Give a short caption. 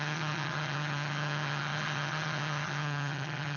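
Arno Power Max 1000 blender motor running steadily while blending carrots, eggs and oil into carrot cake batter.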